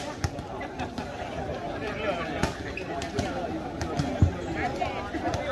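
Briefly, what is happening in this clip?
Volleyballs being spiked and slapping off the court in a warm-up hitting drill: an irregular string of sharp smacks.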